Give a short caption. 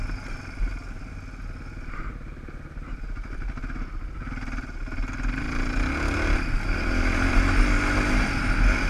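Dirt bike engine running while ridden.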